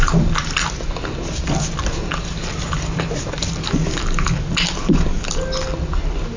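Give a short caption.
Close-miked chewing of roti dipped in curry: irregular wet mouth smacks and clicks, a few louder than the rest, over a low steady hum.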